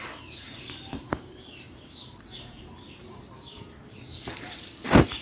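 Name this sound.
bird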